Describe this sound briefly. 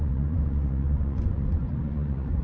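A Rolls-Royce Silver Spirit on the move: a steady low rumble of engine and road noise.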